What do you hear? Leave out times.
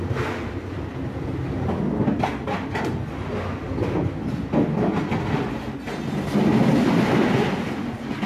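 Steady hum of a ship's deck crane and its grab working a scrap-metal load, with scattered metal clanks and bangs.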